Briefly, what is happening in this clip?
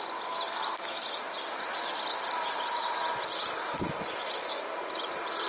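Outdoor ambience of small birds chirping rapidly and continuously over a steady background hiss, with a few faint knocks from hand work.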